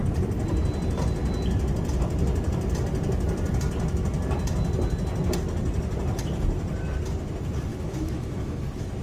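Metro station escalator running: a steady low rumble with scattered light clicks, getting quieter about seven seconds in.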